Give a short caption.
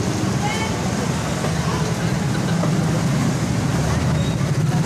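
Busy street traffic: motorcycles and cars passing close by, giving a steady engine and tyre drone that swells louder a few times as vehicles go past. Indistinct voices are mixed in.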